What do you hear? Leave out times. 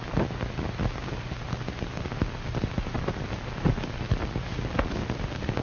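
Surface noise of an old film soundtrack with no programme sound on it.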